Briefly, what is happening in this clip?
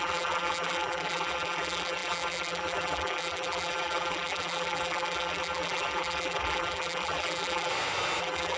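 Hot air rework gun blowing steadily onto a phone mainboard to heat off a plastic battery connector: an even airy hiss with a faint steady whine.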